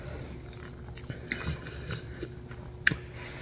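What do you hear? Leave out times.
Close-miked chewing of a mouthful of noodles with vegetables: wet mouth clicks and smacks.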